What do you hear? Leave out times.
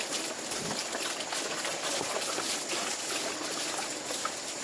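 Water dribbling and sloshing in a plastic basin as hands move among live fish, with many small splashes and clicks.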